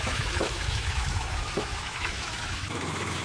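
Water from a garden hose pouring and splashing onto a heap of green olives in a woven bamboo basket as they are washed, with a few short sharp ticks in the splashing.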